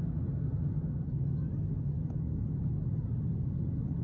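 Cabin noise of a Boeing 737-800 climbing just after takeoff: the CFM56-7B engines and the rushing air make a loud, steady low rumble, heard from a window seat over the wing.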